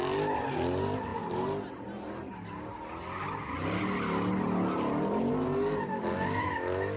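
A Dodge Charger's engine revving up and down over and over as it spins donuts, its rear tyres skidding and squealing.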